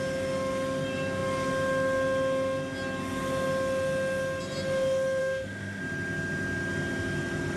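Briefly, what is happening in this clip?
Techno HD CNC router spindle running at a steady high-pitched whine while cutting MDF, over a steady rush of dust-collection noise.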